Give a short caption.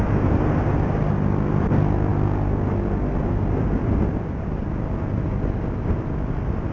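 Steady loud rush of wind over the onboard FPV camera's microphone, with the faint drone of the Flite Test Versa Wing's electric motor and propeller underneath, as the wing flies.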